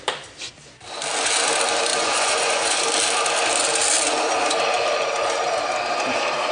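Band saw starting about a second in and cutting steadily through a metal carpet tack strip, the blade grinding on the thin steel.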